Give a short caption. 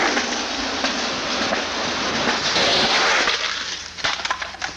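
Skateboard wheels rolling loudly over concrete, with scattered sharp knocks of the board on tricks and landings, through a camcorder's microphone.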